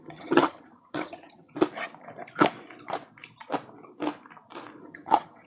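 A person chewing crunchy food taken from a spoon, with about eight sharp crunches at roughly half-second to one-second intervals; the loudest comes about half a second in.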